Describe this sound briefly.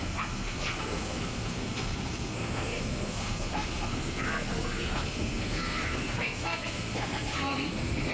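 Steady low rumble of a KAI Commuter electric train running, heard from inside the carriage.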